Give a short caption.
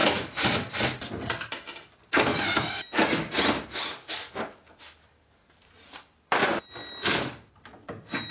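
Cordless drill running in several short bursts, its whine rising and falling in pitch, as the hinge screws are backed out to take the cabinet doors off. Between the bursts come knocks and clatter of the wooden doors and cabinet parts being handled.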